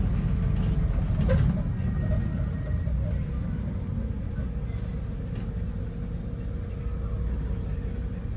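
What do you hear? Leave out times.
Bus interior heard from the front: a steady low rumble of engine and road noise.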